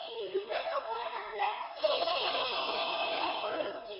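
A group of young children's voices raised together with a woman's voice, growing louder and more sustained about halfway through.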